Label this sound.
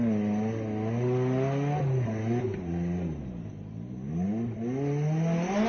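buggy engine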